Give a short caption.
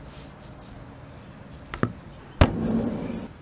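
Sharp knocks and thuds from butchering raw bone-in beef ribeye: a long knife and the meat striking a plastic cutting board, about eight irregular hits.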